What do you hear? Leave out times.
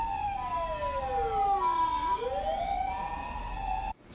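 Emergency-vehicle sirens on the street: a two-tone siren alternating between two pitches overlaps a wailing siren that sweeps up and down, over traffic rumble.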